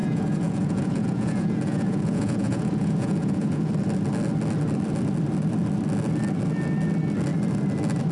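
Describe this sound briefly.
Boeing 777-200's twin jet engines at takeoff thrust heard from inside the cabin: a loud, steady low rumble through the takeoff roll, liftoff and climb-out.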